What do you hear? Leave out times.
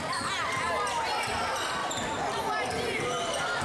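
Basketball dribbling and bouncing on a hardwood gym court during live play, with players and spectators shouting and talking, echoing in the gymnasium.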